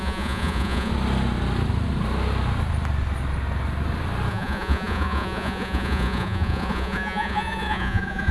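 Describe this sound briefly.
Motorcycle engine running with a steady low drone in slow street traffic.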